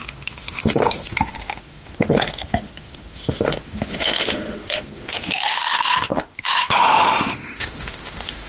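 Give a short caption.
Close-miked eating sounds.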